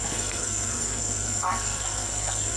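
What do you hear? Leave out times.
Steady, high-pitched insect chorus trilling continuously, with a scattered few short, high bird chirps and a couple of sharp clicks.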